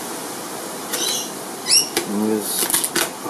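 A cluster of small sharp clicks, about two and a half seconds in, from the plastic parts of a clip-on phone lens kit being handled and fitted together. Just before them comes a short rising bird call, then a brief hummed voice, over a steady outdoor hiss.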